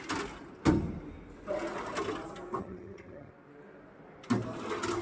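Metal tool-cabinet drawers sliding on their runners and knocking shut, with hand tools clattering inside; sharp knocks about a second in and again near the end, with rattling in between.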